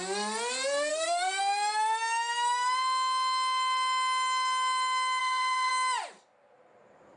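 BrotherHobby R5 2306-2450KV brushless motor on 4S, spinning a Gemfan 5045 bullnose two-blade prop on a thrust stand and run up to full throttle. Its whine rises in pitch for about three and a half seconds, holds steady at full power (about 30,800 RPM, 1.3 kg of thrust), then falls quickly and stops near the end.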